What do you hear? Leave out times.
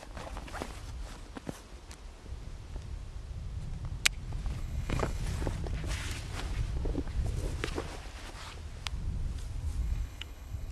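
Rustling of outdoor clothing and hunting gear as a person kneels, gets up and handles a rucksack, with shuffling steps, a few sharp clicks and a low rumble underneath.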